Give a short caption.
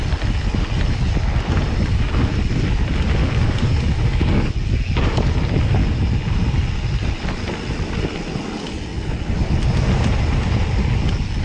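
Wind buffeting the microphone over the rumble of mountain bike tyres rolling fast down a dirt flow trail. The noise eases briefly a few times.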